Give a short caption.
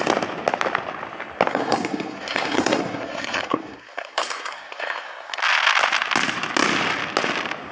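Consumer aerial fireworks going off: many sharp bangs and pops at irregular intervals, with crackling between them.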